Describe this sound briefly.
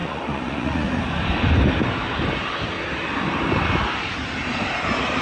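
Twin-engine jet airliner flying low overhead on final approach to land, gear down: a rushing engine noise that grows steadily louder as it nears.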